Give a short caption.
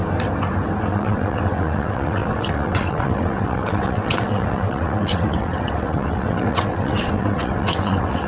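Close-up chewing and mouth sounds of someone eating fried dried fish with egg and rice by hand.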